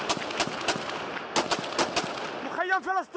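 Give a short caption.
Volleys of rifle gunfire, many rapid shots overlapping, with men shouting over them.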